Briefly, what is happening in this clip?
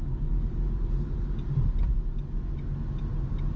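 Steady low rumble inside the cabin of a Renault Clio V as it drives through the city on a wet road: its 1.0 TCe three-cylinder petrol engine running under light load, with tyre noise.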